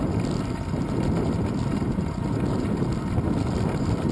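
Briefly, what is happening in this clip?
Steady wind rush and buffeting on a handlebar-mounted action camera's microphone as the bicycle rolls along, with a low rumble of tyres over paving stones.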